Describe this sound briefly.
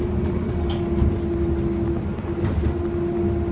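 Cabin noise aboard an Iveco Urbanway 18 Hybrid articulated bus: a steady low rumble with scattered rattles and knocks.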